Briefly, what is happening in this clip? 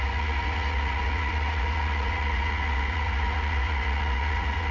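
Atlas Copco ROC D7 crawler drill rig's diesel engine running steadily at idle, with a steady high whine over a deep hum.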